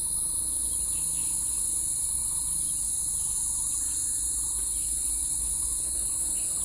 Xiaopingding, 淡水區, New Taipei City - Frog calls and Insect sounds
Frog calls, Birds singing, Insect sounds, Binaural recordings, Sony PCM D50 + Soundman OKM II
New Taipei City, Taiwan